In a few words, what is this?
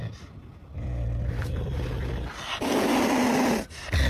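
caracal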